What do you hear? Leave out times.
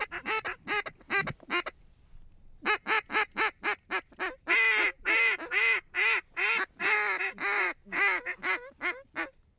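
Mallard duck call blown by a hunter: long runs of fast, loud quacks in several strings, broken by short pauses.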